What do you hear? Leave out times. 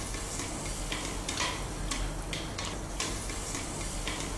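Popcorn kernels popping in hot oil in a covered pan: irregular sharp pops, a few at a time, over a steady sizzle.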